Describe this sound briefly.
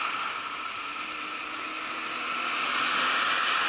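Wind rushing over a bike-mounted camera's microphone while riding, with a car coming up and passing.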